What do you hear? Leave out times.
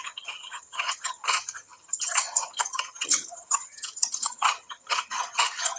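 Close-miked eating by hand: fingers squishing and mixing rice with mutton curry on a plate, and wet chewing, a dense irregular run of small clicks and smacks.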